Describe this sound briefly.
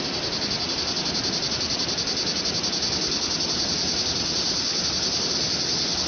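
An insect buzzing.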